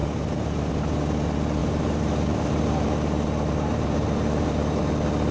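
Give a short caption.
Piper light aircraft's piston engine and propeller droning steadily at cruise, heard from inside the cabin, with a constant low hum and no change in pitch.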